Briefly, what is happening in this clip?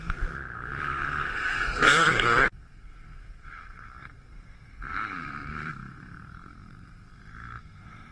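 Motocross dirt bikes on the track, their engines revving up and falling away in waves as the riders accelerate and ease off.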